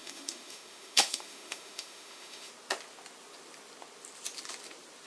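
Small hard-plastic clicks and taps as hands work the head and hair parts of a Nendoroid figure: a sharp click about half a second in, another about two and a half seconds in, and a few lighter clicks near the end.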